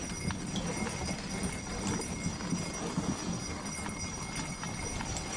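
Hoofbeats of a harnessed pair of ponies on a packed snowy track: an irregular run of dull footfalls.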